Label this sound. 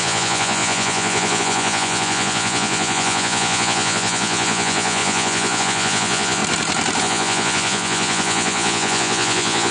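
diesel engine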